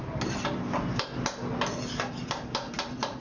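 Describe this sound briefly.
A metal spatula chopping sliced mushrooms on a steel flat-top griddle.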